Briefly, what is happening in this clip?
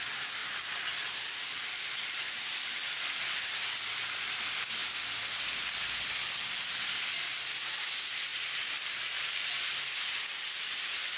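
Beef liver, onions and bell peppers sizzling in hot oil in a cauldron.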